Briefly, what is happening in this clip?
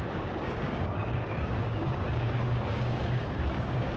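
Onboard sound of the Incredicoaster, a steel roller coaster train at speed: a steady rush of wind on the microphone over the rumble of the wheels on the track.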